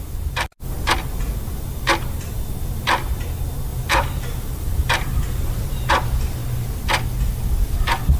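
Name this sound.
clock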